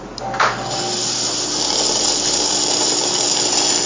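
A fog machine starting up with a click about half a second in, then running steadily: a constant hiss with a faint hum as it pushes fog through a funnel and split aquarium airline tubing.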